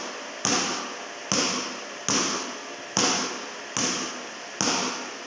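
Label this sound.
basketball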